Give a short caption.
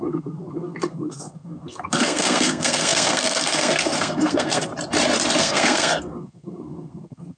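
Close-up chewing of fried food, with soft wet mouth clicks.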